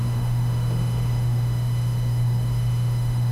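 A faint, steady low hum with a faint hiss, unchanging throughout.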